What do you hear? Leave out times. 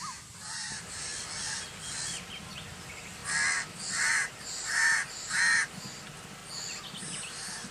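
A crow cawing repeatedly in short, separate calls.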